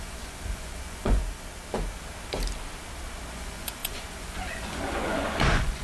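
A few soft knocks and clicks, about three in the first few seconds, then a single louder knock about five and a half seconds in.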